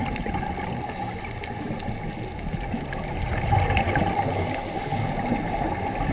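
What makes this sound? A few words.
scuba bubbles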